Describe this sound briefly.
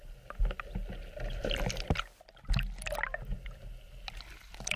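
Seawater sloshing and splashing around a camera held at the surface beside a boat, with many sharp knocks and a rough low rumble.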